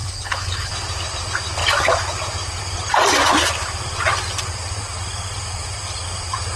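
Shallow pond water splashing softly as a person wades and sweeps a long stick through it. The loudest splash comes about three seconds in, with a few fainter ones around it.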